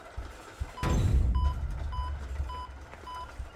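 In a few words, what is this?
heart monitor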